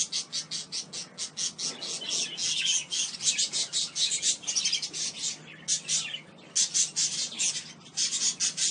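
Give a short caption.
A flock of budgerigars chattering, a dense stream of rapid, high chirps from many birds at once.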